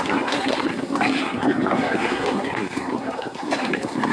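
Wooden paddle stroking through seawater beside a small outrigger canoe: splashing and trickling water, with scattered small clicks and knocks.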